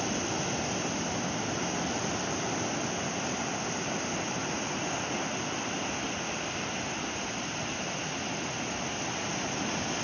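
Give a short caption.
Ocean surf washing onto a sandy beach: a steady, continuous rushing noise with no single breaks standing out.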